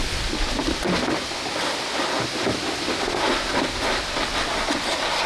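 Roof work on a small wooden shed: one sharp knock about half a second in, then scattered light taps and rustling as materials are handled on the roof.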